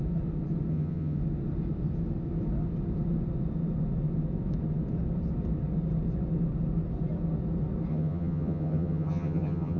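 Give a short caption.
Airbus A319 jet engines heard from inside the cabin: a steady low rumble at taxi power.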